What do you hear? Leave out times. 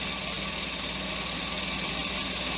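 Rolls-Royce B6 4.2-litre straight-six engine of a 1953 Daimler Ferret armoured car running steadily at idle. It is running rich after years in storage, with perished carburettor diaphragms letting petrol pool into the manifold.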